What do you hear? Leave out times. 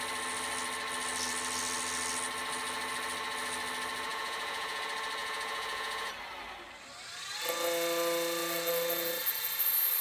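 Small metal lathe running with a steady motor whine. It winds down and spins back up a couple of times.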